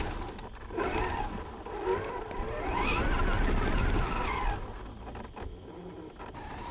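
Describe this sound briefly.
Traxxas X-Maxx RC monster truck's brushless electric motor and drivetrain whining, the pitch rising and falling as the truck speeds up and slows, over a low rumble from the tyres and chassis on rough grass.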